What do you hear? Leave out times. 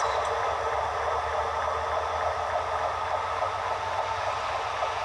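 Plasser & Theurer 08-16 compact tamping machine travelling along the track: its engine and wheels on the rails run steadily, slowly fading as it moves away.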